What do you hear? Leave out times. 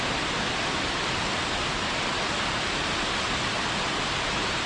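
Waterfall and rushing whitewater.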